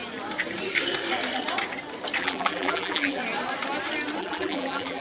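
Indistinct chatter of children and adults talking over one another, with scattered light clicks and knocks.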